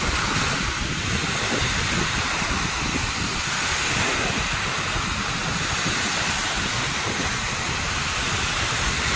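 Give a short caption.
Small sea waves breaking and washing up a pebbly sand shore.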